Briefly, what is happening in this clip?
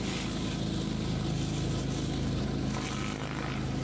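Pressure washer running steadily, its engine drone under the continuous hiss of water jets from a Whisper Wash Classic surface cleaner's spinning four-nozzle bar on concrete.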